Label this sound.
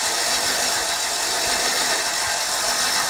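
clockwork toy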